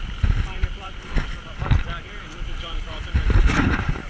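Wind buffeting a handheld camera's microphone in uneven gusts, the strongest about two seconds in and near the end, over faint distant voices.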